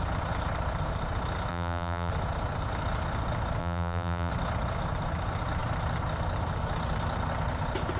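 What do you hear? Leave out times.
Diesel semi-truck engine idling steadily, heard from underneath the truck, while its air compressor builds up air tank pressure.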